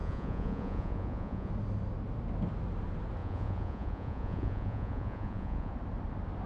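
Steady city road-traffic noise: a continuous low rumble of passing vehicles.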